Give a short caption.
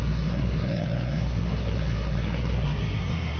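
Vehicle engine running steadily under load, pulling a stuck pickup through soft sand on a tow strap.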